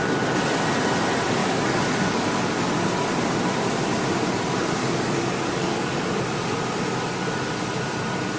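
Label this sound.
combine harvester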